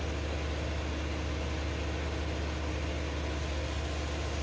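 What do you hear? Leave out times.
4-inch angle grinder with a knotted wire wheel brushing grime off the hardened ways of a Monarch lathe bed. Its high motor whine rises and falls as the wheel is worked, over a steady low engine hum from a running generator.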